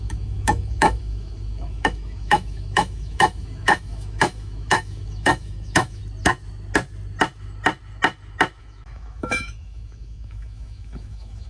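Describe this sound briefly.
A hammer driving a nail into a wooden pole.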